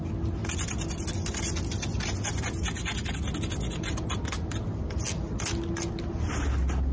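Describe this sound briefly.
Beehive frame being scraped with a hand tool: a run of short, irregular scratching strokes, scraping out dead bees crusted into the frame.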